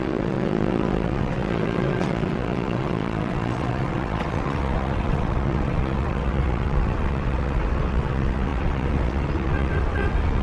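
Steady road-traffic noise: a constant low rumble with faint engine hum, unbroken and without any single loud event.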